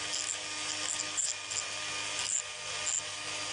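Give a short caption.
Dremel-type rotary tool running steadily with a small abrasive grinding stone, sharpening the edge of a steel knife blade. The motor hums evenly.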